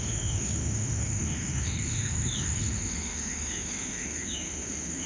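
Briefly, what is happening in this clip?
Early-morning outdoor ambience: many birds chirping and calling over a steady high-pitched hiss.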